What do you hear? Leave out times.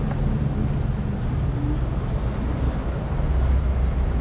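Road traffic: a steady low rumble.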